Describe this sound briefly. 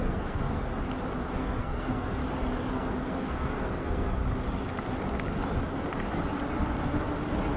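Steady road and wind noise from a moving ride.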